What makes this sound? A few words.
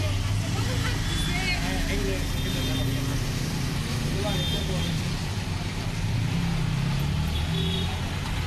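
ambient noise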